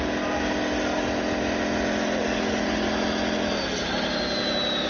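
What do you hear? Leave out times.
Radio-controlled scale model Scania truck running.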